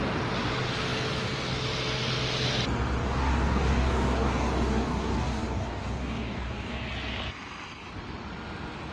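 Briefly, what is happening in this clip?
Heavy diesel trucks, Hino ten-wheelers towing trailers, drive past close by. The engine rumble and tyre noise swell and fade with each pass over several passes, with abrupt changes in between.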